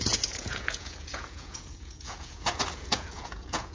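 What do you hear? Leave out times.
Footsteps crunching on gravel: light, irregular crunches and clicks over a low steady rumble.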